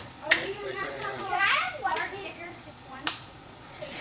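Children's voices talking and calling out. Two sharp hand slaps from high fives cut through, one about half a second in and one near the end.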